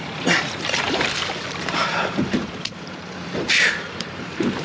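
Wind and lapping water around a small boat, with a sharp click near the three-second mark and then a short splash as a mutton snapper is tossed back over the side.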